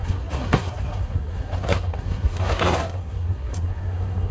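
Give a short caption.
A vehicle engine idling with a steady low hum, while fishing rods and gear are handled and set in place, giving scattered knocks and rattles.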